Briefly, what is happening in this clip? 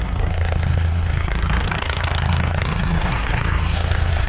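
Helicopter in flight: a steady low rotor beat under rushing engine noise.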